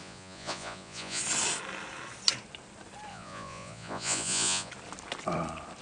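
A child slurping ramen noodles: two slurps, one about a second in and one about four seconds in, with a sharp click between them and a short squeaky sound that dips and rises in pitch.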